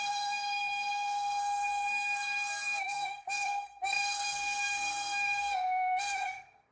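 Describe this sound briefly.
Steam locomotive's whistle blowing as it passes along street-running rails.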